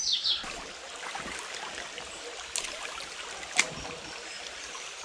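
Shallow stream water running faintly over stones, with a few light clicks, the sharpest about four seconds in.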